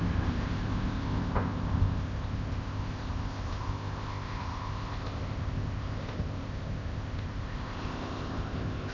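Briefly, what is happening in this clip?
City street traffic: car and truck engines running and passing close by, making a steady low rumble.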